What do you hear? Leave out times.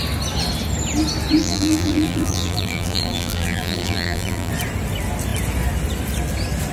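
Birds chirping on and off over a steady, low outdoor background noise.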